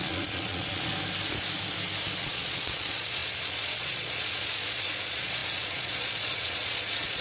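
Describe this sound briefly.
Maize crushing machine running steadily on its motor: a constant low hum under a loud, even hiss.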